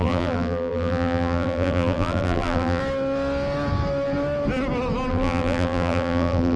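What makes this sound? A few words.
motorcycle engine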